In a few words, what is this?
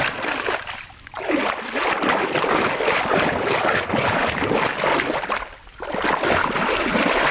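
net splashing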